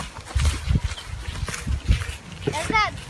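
A soccer ball kicked on grass, a sharp thud at the start and another strike just after, then scattered thumps of running feet and the ball on the turf. A boy's voice calls out briefly about two and a half seconds in.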